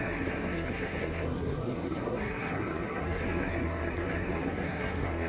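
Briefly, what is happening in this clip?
BMW R1200RT's boxer-twin engine running steadily on the move, under a steady rush of wind and road noise.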